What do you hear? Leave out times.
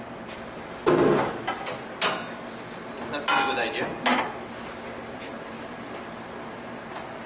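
Stainless steel saucepans clanking on a stove-top grate as they are lifted and set down.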